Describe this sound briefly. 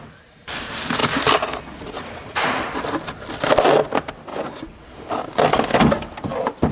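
Old glued-down carpet being pulled and torn off the footwell floor of a Ferrari 308 GTS.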